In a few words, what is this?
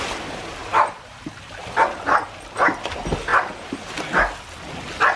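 dog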